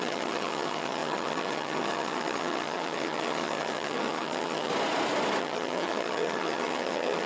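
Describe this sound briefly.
Busy city street ambience: a steady hum of traffic mixed with the indistinct chatter of passers-by, with no single sound standing out.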